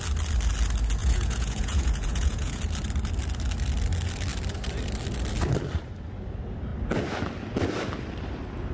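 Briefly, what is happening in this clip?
Ground fountain firework spraying sparks with a loud steady hiss and dense crackling.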